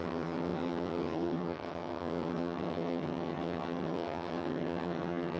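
Steady rush of water from a waterfall pouring into a pool, with a brief voice heard about a second in.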